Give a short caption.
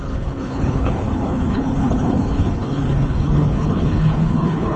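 Wind on the microphone and tyre noise from a bicycle rolling along a paved trail.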